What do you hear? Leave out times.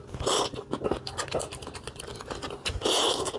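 Boiled crab shells cracking and being picked apart by hand, mixed with chewing and crunching, in irregular bursts with several louder cracks.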